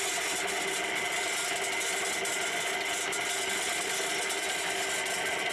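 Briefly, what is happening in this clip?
Drum concrete mixer running steadily, its drum turning and churning a load of mix, with a constant whine and a dense clatter of small clicks.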